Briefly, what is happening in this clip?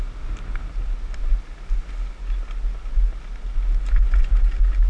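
Wind buffeting an action camera's microphone as a mountain bike descends a rough dirt trail, with the bike clattering and knocking over the ground.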